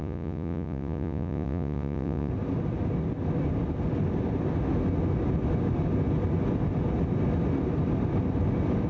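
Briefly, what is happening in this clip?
Steady cabin noise of an Airbus A321 in flight, heard from a window seat over the engine: a low jet-engine rumble and airflow with a faint steady hum on top.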